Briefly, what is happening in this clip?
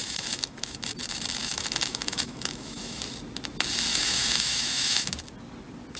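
Liquid flux sizzling and crackling as it boils off under a hot chisel-tip soldering iron dragged along the SD card socket's pins.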